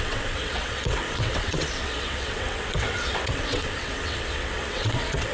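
Computer keyboard keys typed slowly and unevenly, with single sharp clicks spaced a fraction of a second to about a second apart.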